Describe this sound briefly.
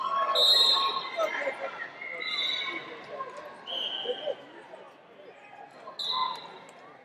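Voices and shouts from a crowd echoing in a large arena.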